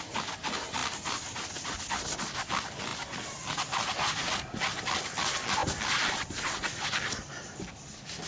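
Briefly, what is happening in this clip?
Foam applicator pad rubbed back and forth over a plastic panel, a quick run of scuffing strokes, working scratch-remover compound into the scratches.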